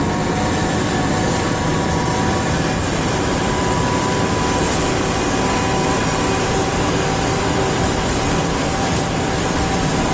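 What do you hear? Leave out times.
A DAF DB250 double-decker bus on the move, heard from its upper deck: steady engine and road rumble with a held whine.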